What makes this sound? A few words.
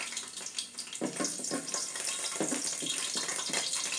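frying oil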